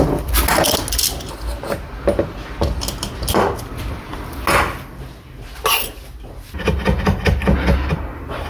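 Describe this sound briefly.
Steel knife blade scraping over a Triumph Bonneville's aluminium engine side cover, with irregular scraping strokes broken by sharp metallic clinks and knocks of the tool against the cover and the bench, several of them loud.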